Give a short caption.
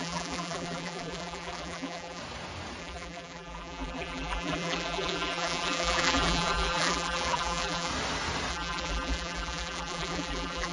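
Marx tinplate toy steam locomotive running laps on three-rail tinplate track: a steady motor whir and wheel rumble.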